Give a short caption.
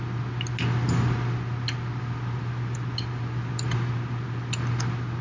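Small paint roller being rolled over roofing tar paper: faint scattered clicks and a soft rush of the roller on the paper, over a steady low hum.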